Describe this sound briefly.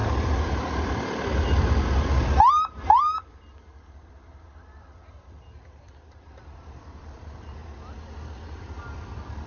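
Heavy emergency-vehicle engines running as an ambulance and a fire rescue-engine drive slowly past, a deep rumble throughout.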